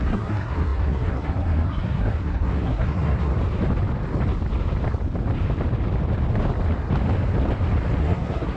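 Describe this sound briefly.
Wind rushing over the microphone of a camera on a road bike descending at speed, a steady loud buffeting rumble.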